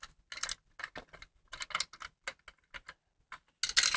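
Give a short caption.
Plastic toys being handled and moved about: repeated clicking, clattering and scraping, with a small metal keyring jingling and a few dull thumps.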